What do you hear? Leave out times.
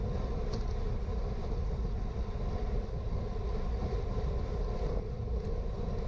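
Steady, loud wind rushing over the microphone of a camera on a racing bicycle at speed, with the hum of the bike underneath and a couple of faint clicks.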